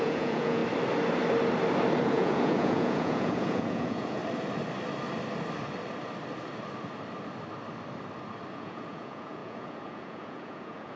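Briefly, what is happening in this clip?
Regional train of double-deck coaches hauled by a DB class 111 electric locomotive rolling past, wheels running on the rails, with a faint steady tone.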